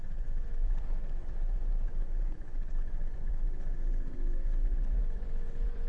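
An engine running steadily at an even speed, a dense low chugging with no change in pace.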